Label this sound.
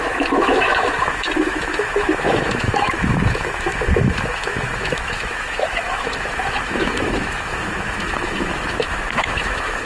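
water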